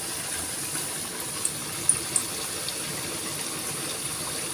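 Hot oil in an electric deep fryer hissing steadily, with a few small pops and crackles.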